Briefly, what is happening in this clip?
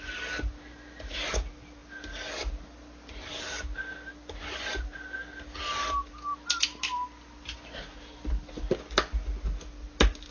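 Foil trading-card packs being handled, shuffled and stacked on a table.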